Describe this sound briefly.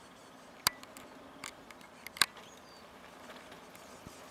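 Mountain bike coming down a dirt trail.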